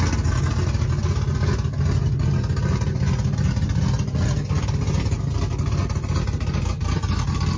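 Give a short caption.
Pickup truck's modified 416-cubic-inch engine running with the hood open.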